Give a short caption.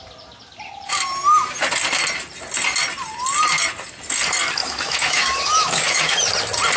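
Miniature hand water pump being worked by hand.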